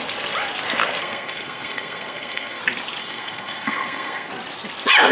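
Puppies play-fighting on grass: faint scuffling and rustling with small ticks, then one sudden sharp puppy yelp about five seconds in.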